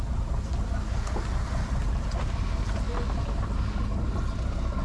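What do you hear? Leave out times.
A fishing boat's engine running with a steady low rumble, with wind buffeting the microphone.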